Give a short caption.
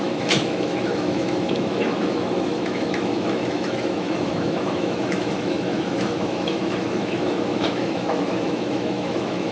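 Steady low room hum with scattered light clicks and taps from kittens playing, their paws and claws on a tile floor and a cardboard scratcher.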